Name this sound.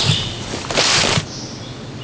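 turkey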